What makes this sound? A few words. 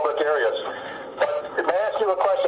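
speech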